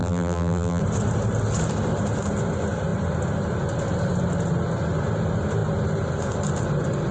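Interior sound of a moving Stagecoach bus: a steady low engine drone with road and tyre noise and a few faint rattles in the cabin.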